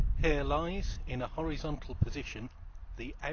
Headstone in Bolsover Church Graveyard
Inscription on headstone by the side of Bolsover Parish Church
Derbyshire, UK, 14 September